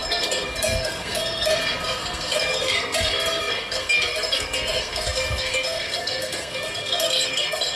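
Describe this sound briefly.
Many bells worn by a large flock of sheep clanking and tinkling together without a break as the flock moves along, with irregular low rumbles under them.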